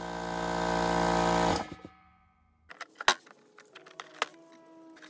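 Old Harbor Freight air compressor running with a steady motor hum that gets a little louder, then shuts off abruptly about one and a half seconds in. After a short silence come a few light clicks and knocks of handling.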